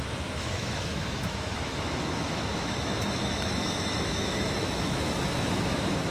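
Avanti West Coast Hitachi Evero multiple unit beside the platform, giving a steady low rumble and hum from its running equipment, with a faint, steady high whine over it.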